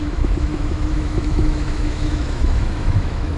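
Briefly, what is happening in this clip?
Riding noise from a bicycle: a steady low rumble of wind on the microphone and road noise.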